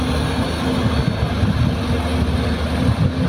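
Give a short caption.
Engine of a light dump truck loaded with soil, running steadily and loud under load as it pulls away along a dirt haul road, with a deep steady hum and a fixed higher tone above it.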